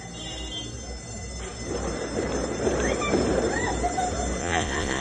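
Crowd voices in the street, chattering and calling out, getting louder about one and a half seconds in, with no firecracker bangs yet.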